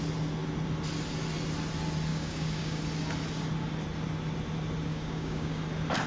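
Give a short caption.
Maxi jumbo roll tissue rewinding machine running.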